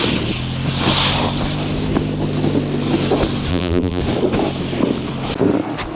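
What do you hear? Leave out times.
Rushing wind on the microphone and a snow kneeboard hissing and scraping over packed snow as it is towed. Behind this, the 150cc engine of the Polaris Hammerhead GTS 150 go-kart pulling it runs steadily ahead.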